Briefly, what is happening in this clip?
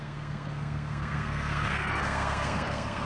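Street traffic: road noise swells as a car passes.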